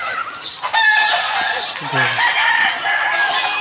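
A rooster crowing: one long crow that starts suddenly about a second in and runs on for nearly three seconds.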